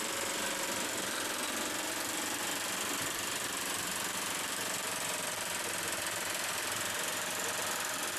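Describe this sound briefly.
Industrial sewing machine running steadily at speed, its needle clattering rapidly as it stitches a strip of material.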